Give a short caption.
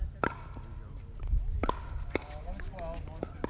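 Pickleball paddles striking a hollow plastic ball.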